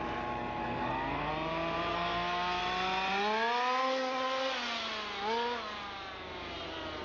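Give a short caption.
Two-stroke petrol engine of a 1:5-scale FG RC Beetle.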